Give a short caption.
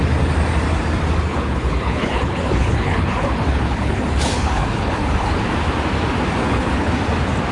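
City street traffic: steady road noise from passing cars and trucks, with a low rumble that swells a few times as vehicles go by.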